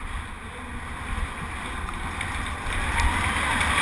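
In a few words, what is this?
wind noise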